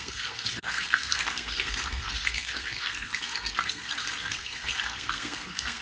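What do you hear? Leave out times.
Steady running water with a fine, even splashing hiss.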